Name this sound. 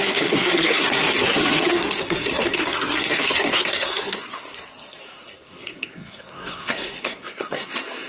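drain snake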